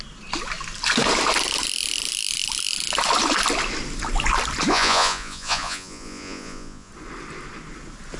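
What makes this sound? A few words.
fly reel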